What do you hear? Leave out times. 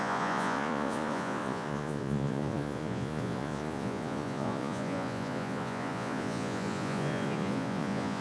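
City street ambience: road traffic going by, with the chatter of passers-by in the background.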